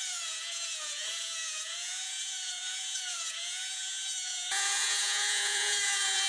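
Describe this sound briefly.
Handheld trim router with a profile bit cutting a hinge recess into a wooden door frame. It runs with a steady high whine whose pitch dips and wavers as the bit takes load while it is slid along the wood.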